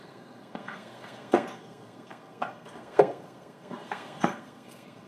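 Clicks and clacks of small hard jewelry findings being handled, as an earring hook is picked out from among them. There are about half a dozen irregular sharp clicks, the loudest a little past the middle.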